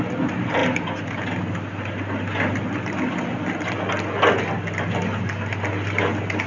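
Wire-mesh drum of a fryums roasting machine turning, the dry fryums tumbling and rattling against the mesh with a steady crackle over the machine's motor hum.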